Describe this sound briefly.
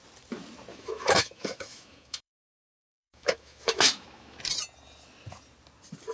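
Kitchen utensils being picked up and set down on a wooden table.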